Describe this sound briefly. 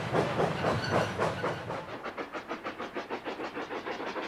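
Industrial steam locomotives working hard up a steep bank, a steady rhythm of exhaust beats with steam hiss.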